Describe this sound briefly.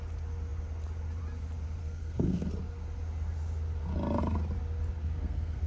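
American bison grunting.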